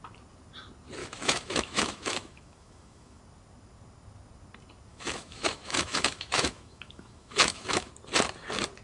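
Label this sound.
scratching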